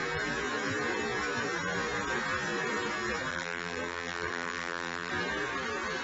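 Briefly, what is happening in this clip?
DJI Mavic Mini quadcopter's propeller motors idling, the drone sitting on the ground with its blades spinning: a steady whir.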